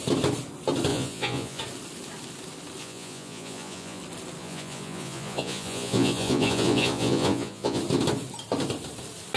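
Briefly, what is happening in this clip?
A steel ladle scrapes and tosses egg fried rice around a large iron wok while the rice sizzles.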